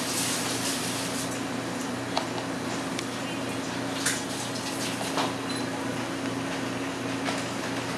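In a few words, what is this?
machine hum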